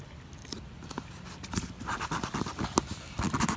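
Fingers and knuckles rubbing a clear adhesive repair patch down onto an inflatable kayak's tube to press out air bubbles. A few light taps and scratches come first, then rapid scratchy rubbing starts about two seconds in and grows dense and quick near the end.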